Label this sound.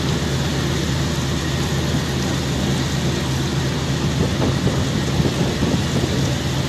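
ambient noise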